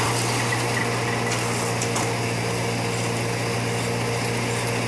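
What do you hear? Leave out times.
Carriage-type circular sawmill running.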